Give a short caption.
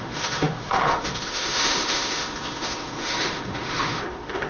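Household handling sounds.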